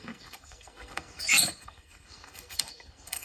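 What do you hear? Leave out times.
Scattered light clicks and rustles of wooden arrows and a steel tape measure being handled.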